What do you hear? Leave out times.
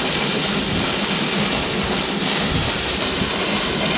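Waterfall pouring into a rocky pool: a steady rushing of falling water.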